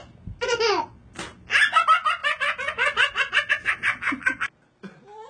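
Toddler laughing hard: a few squealing laughs, then a fast run of belly laughs, several a second, that cuts off suddenly about four and a half seconds in. After a brief gap another baby's laughter begins.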